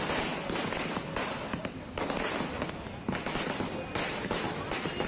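Firecrackers going off on the road in a rapid, continuous run of loud cracks, set off as the starting signal for a dhol-tasha troupe to begin playing.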